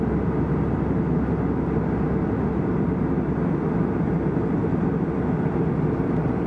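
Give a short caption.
Steady engine and airflow noise of a jet airliner in cruise, heard inside the passenger cabin.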